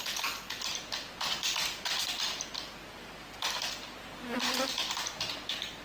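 Computer keyboard typing: several quick runs of keystrokes separated by short pauses, as a line of code is entered.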